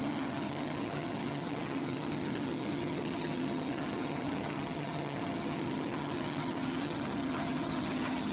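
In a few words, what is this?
printing press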